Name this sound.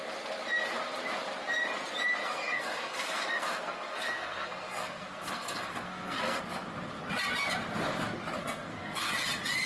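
diesel locomotive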